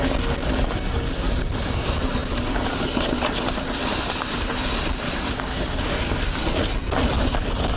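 Wind rushing over a chest-mounted action camera's microphone mixed with tyre noise from a YT Izzo mountain bike rolling down a dry dirt trail: a loud, steady rumble, with a couple of sharper knocks about one and a half seconds in and again near the end.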